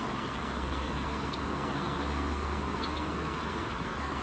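Low, steady rumble of a train pulling away into the distance, with small birds chirping faintly over it.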